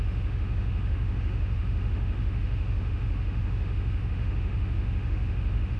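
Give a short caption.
Diesel engine of a KC-RX4JFAA (Hino Liesse) small bus running steadily, heard from inside the passenger cabin as a low, even rumble.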